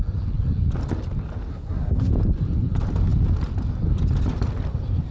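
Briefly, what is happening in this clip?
Mountain bike rolling down a dirt trail: steady wind rumble on the microphone, tyre noise, and irregular clattering knocks from the bike over bumps.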